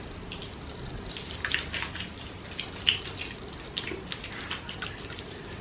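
Fingers massaging a wet, lathered makeup cleanser over the face, giving faint, scattered wet clicks and squelches.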